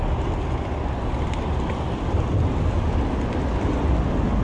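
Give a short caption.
Wind buffeting the microphone of a handlebar-mounted camera on a moving bicycle, a steady low rumble over the hum of tyres on asphalt.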